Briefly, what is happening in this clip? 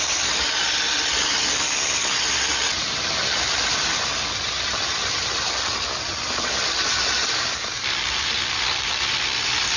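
Cordless power tools sanding charred wood: a drill spinning a Sandoflex flap-brush sanding wheel and an angle grinder with a sanding disc, running steadily with the abrasive rubbing on the wood.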